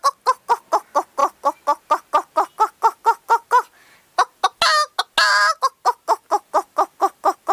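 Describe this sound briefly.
A woman imitating chickens with her voice.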